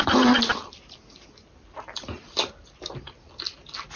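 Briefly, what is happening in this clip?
Close-miked chewing and wet lip smacks of people eating burger steak in gravy with rice.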